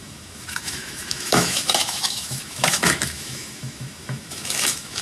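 Light knocks and clicks of craft supplies handled on a tabletop: ribbon spools set down and the next items rummaged for. The sharpest knock comes about one and a half seconds in, with a few smaller clicks after it.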